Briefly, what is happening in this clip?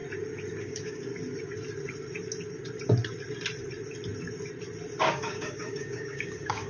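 Besan-battered brinjal pakoras sizzling steadily in hot oil in a kadhai, fried golden and ready to come out. A metal slotted spoon knocks and scrapes against the pan a few times.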